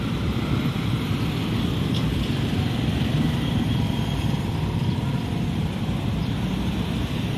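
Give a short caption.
Steady road traffic: motorcycles, cars and auto-rickshaws running and passing close by.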